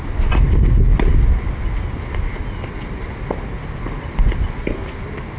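Tennis balls being hit with rackets and bouncing on a hard court: several sharp knocks, three close together about half a second in and more spaced out later, over a low rumble that is loudest about half a second in.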